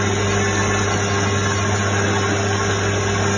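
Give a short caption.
Indesit front-loading washing machine running: a steady low hum under an even rushing noise.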